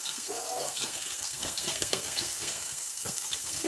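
Hot oil lightly sizzling around cardamom pods and a few vermicelli strands in a steel pot, with a steady hiss and scattered small crackles.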